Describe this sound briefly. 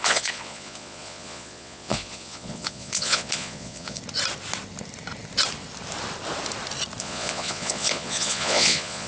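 Split firewood being handled and laid at a campfire: irregular sharp knocks, snaps and crunches, some in quick clusters.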